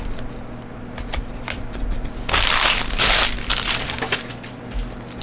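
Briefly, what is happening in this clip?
Foil trading-card pack crinkling and being torn open by hand, in three bursts of crackling rustle with quieter handling between them.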